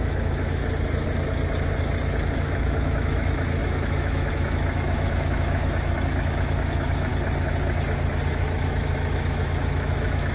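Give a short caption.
Scania R450 truck's 13-litre inline-six diesel engine idling steadily, a deep even hum.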